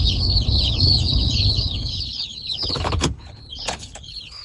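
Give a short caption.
A boxful of day-old Cornish Cross chicks peeping constantly in rapid high chirps, over the low rumble of the pickup truck driving.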